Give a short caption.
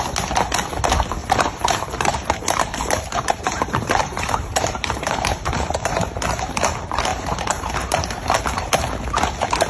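Horses' hooves striking hard ground in a continuous clip-clop, a dense, uneven run of hoofbeats without a break.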